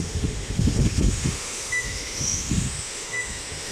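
Electric 1/12-scale RC cars racing on an asphalt track: a steady hissing whir of motors and tyres, with two short high beeps and a few low knocks about a second in.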